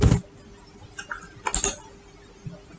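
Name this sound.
keyboard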